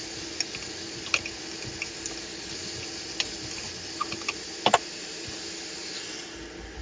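Diced onion, daikon, carrot and bacon sizzling in an aluminium saucepan while being sautéed until the onions turn translucent, with scattered clicks and scrapes as a spatula stirs against the pan. The sizzle drops away near the end.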